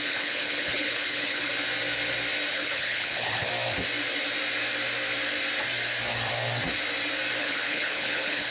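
Maksiwa LBP13 pneumatic line boring machine running steadily, its drill motor spinning the bits as it bores rows of shelf-pin holes in plywood panels, with a few short knocks.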